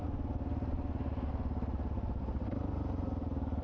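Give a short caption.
Motorcycle engine running with a steady low rumble, heard from the rider's seat, its pitch shifting as the bike slows in traffic and comes to a stop.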